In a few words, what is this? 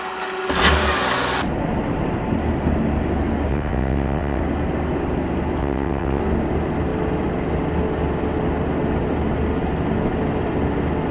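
heavy vehicle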